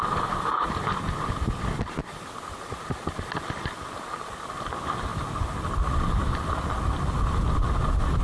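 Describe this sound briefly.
Hardtail mountain bike riding fast down a dirt forest track: tyres rumbling over the ground and wind buffeting the microphone, rising and falling in gusts, with rattling clicks from the bike over bumps. A steady high-pitched whine runs underneath.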